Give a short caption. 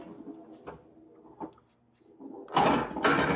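1978 Bally Mata Hari pinball machine in play: the mechanical clacks and knocks of the playfield, with short ringing chime tones.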